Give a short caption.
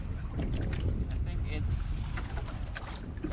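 Strong wind buffeting the microphone in a steady low rumble, with scattered small clicks and knocks.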